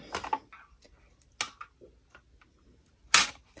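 Clear plastic cutting plates and a die being shifted into place by hand on a die-cutting machine's platform: a few light clicks and taps, then a short, louder scrape near the end.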